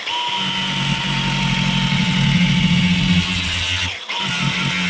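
Angle grinder running steadily as it cuts into the container's fibreglass outer skin, a constant high whine. It eases off and dips briefly in pitch about four seconds in.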